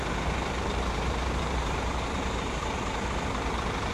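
Heavy diesel truck engine idling with a steady low hum.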